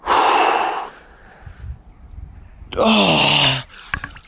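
A man's forceful breathy exhale about a quarter second in, then a voiced sigh that falls in pitch about three seconds in: cold-shock breathing while he stands immersed in freezing lake water.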